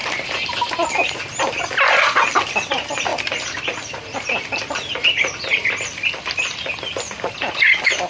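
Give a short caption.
A flock of chickens clucking steadily as they forage and peck, with a few short, louder sharp sounds scattered through.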